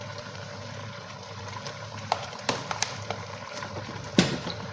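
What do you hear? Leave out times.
Kitchen sounds at a pot of meat on a gas stove: a steady background hum with scattered sharp clicks and knocks.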